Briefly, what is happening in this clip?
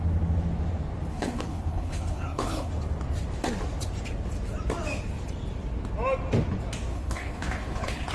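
Tennis ball struck by rackets during points on an outdoor hard court.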